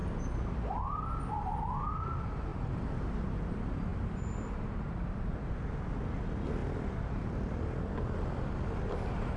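Steady riding noise on a Yamaha Mio Gear 125 scooter in traffic, heard from a helmet-mounted microphone. A police escort's siren gives two rising whoops about half a second in.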